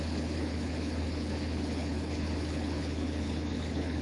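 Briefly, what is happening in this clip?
Boom truck's engine and hydraulics running steadily at a raised speed to power the crane as it lowers a locomotive resistor grid.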